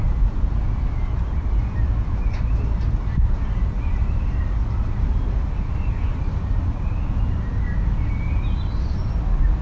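Birds chirping faintly and intermittently over a low, steady outdoor rumble, with one soft thump about three seconds in.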